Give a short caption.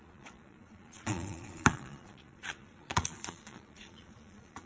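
Basketball bouncing on asphalt: a few separate sharp bounces.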